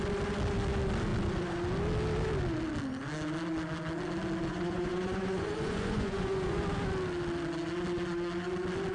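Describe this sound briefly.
Brushless motors and propellers of a 250-size FPV racing quadcopter (Cobra 1960kv motors) whining, as picked up by its onboard camera.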